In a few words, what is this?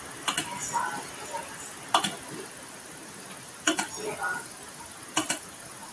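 mouse click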